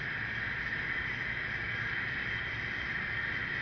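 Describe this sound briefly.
Model-railroad diesel locomotives running steadily along the track: a steady engine drone and hiss from the sound-equipped locomotives' small speakers, mixed with the train rolling on the rails.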